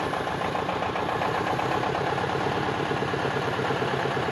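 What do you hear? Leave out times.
Thwaites Tusker digger's engine running steadily while the backhoe arm is worked, its note shifting a little a few times.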